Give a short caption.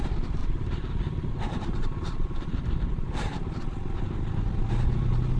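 Motorcycle running over a rough off-road track, a dense rumble with scattered knocks and rattles.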